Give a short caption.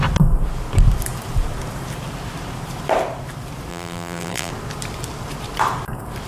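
Thick, textured taffy slime being kneaded and pulled apart by hand.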